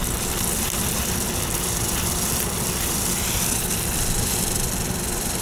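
Fidget spinner spinning on its bearing between the fingers: a faint, steady, high whirring hiss, with one sharp click about half a second in.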